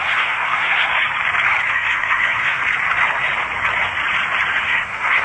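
A recording of a passing train played back through a small LG feature phone's speaker: a steady, thin, tinny rushing noise with almost no bass.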